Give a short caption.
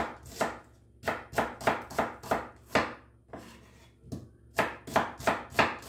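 Kitchen knife chopping a large onion on a wooden cutting board.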